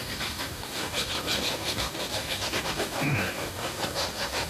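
Cloth rag rubbed back and forth over a large oil-painted canvas in quick, even strokes, several a second, smearing and blending the wet oil paint. A short grunt-like vocal sound cuts in about three seconds in.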